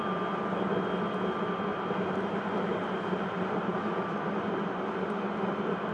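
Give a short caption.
Hokuetsu Express HK100 electric train running, heard from inside the car.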